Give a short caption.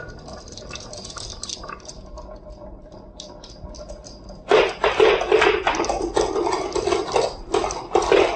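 Dozens of glass marbles rolling down a wavy wooden HABA marble-run track, clicking against each other and clattering on the wood in a dense, irregular rattle.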